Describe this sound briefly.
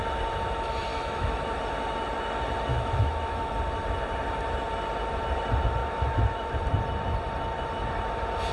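Freight train rolling past with a steady rumble and a constant high tone, broken by irregular low knocks and clunks from the wagons.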